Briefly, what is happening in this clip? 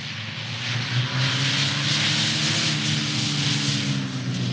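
Valiant Charger engine running hard and revving.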